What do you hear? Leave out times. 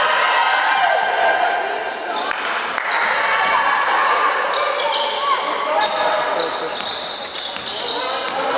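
Basketball game in a large, echoing sports hall: a basketball bouncing on the wooden court.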